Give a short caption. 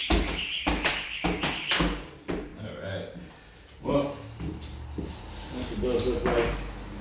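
Skipping rope doing double unders.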